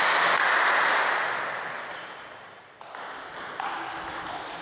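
Celluloid-style table tennis ball clicking a few times off bat or table, sharp pings with an echo. A loud rushing noise fades away over the first couple of seconds.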